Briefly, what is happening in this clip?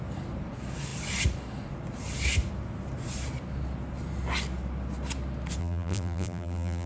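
Plastic model kit parts being handled: a scattering of light clicks and brief rubbing and scraping as parts and sprues are picked up, turned over and set down on a cutting mat, over a steady low hum.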